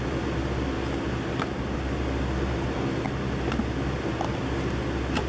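Steady fan-like hum and hiss, with about half a dozen short, sharp clicks of cardboard trading cards being handled and shuffled in a stack.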